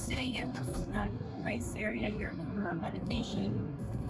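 A woman speaking, over a steady background din.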